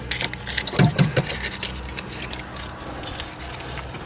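A run of light, sharp metallic clicks and rattles. The two loudest come about a second in, then it thins to faint ticks.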